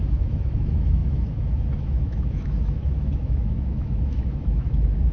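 Steady low rumble of a car idling, heard inside its cabin, with a few faint clicks and scrapes of a plastic spoon in a cup.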